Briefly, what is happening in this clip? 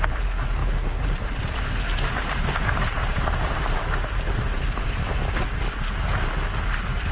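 Wind rumbling on the microphone of a mountain bike moving fast along a dirt singletrack, with the hiss and crunch of tyres on dirt that swells and fades and occasional small rattles from the bike.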